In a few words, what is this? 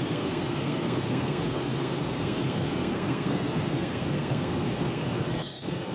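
machine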